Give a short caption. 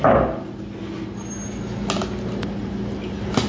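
Hard plastic and metal ceiling-fan parts clacking as they are handled and fitted together.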